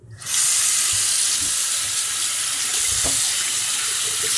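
Kitchen tap turned on about half a second in and running steadily into the sink as raw meat is rinsed under it.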